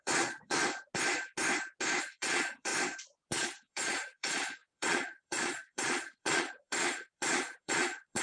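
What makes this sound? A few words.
hammer on anvil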